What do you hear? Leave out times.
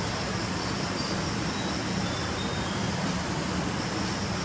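Steady background noise: an even hiss with a low hum and a constant high-pitched buzz, with no sound from the kittens.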